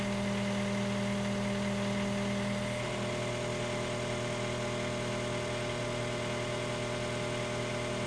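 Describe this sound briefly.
John Deere 316GR skid steer's diesel engine running steadily, heard from inside the open cab, its pitch shifting slightly a few times as the machine is driven.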